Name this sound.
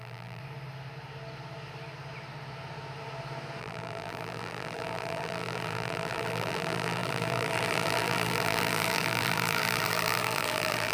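freight train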